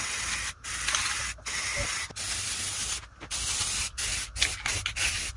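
Rust-Oleum 2X Ultra Cover aerosol spray paint can hissing in a string of bursts as wooden pieces are coated, each burst under a second with short pauses between, the bursts growing shorter and quicker near the end.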